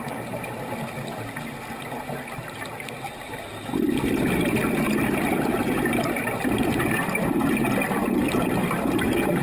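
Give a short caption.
Scuba diver's exhaled bubbles from the regulator, heard underwater.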